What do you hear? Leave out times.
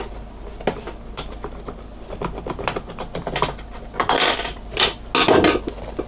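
Hard plastic clicks and knocks of an HP 106A laser toner cartridge being handled and taken apart by hand. The sharp clicks come irregularly.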